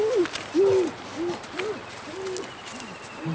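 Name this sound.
human voice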